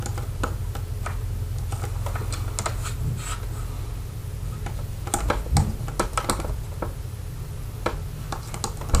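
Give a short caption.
Scattered light clicks and taps of a stylus writing on a pen tablet, irregular and without rhythm, over a steady low hum.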